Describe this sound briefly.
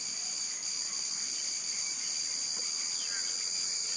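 Steady, high-pitched insect chorus, an unbroken shrill drone.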